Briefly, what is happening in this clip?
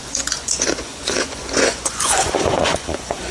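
Crunchy snack being bitten and chewed close to the microphone: irregular crisp crunches.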